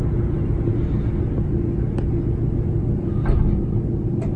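Steady low mechanical hum and rumble, with a few light clicks while a pair of automated bi-parting glass sliding doors slides shut; the loudest click comes about three and a half seconds in.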